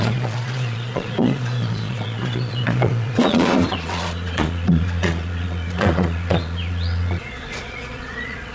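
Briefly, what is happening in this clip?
Honeybees buzzing in a dense, steady hum over the top bars of an open hive.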